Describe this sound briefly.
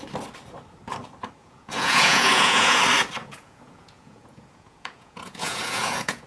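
Small pocket-knife blade slicing through a sheet of paper to test the sharpness of its factory edge.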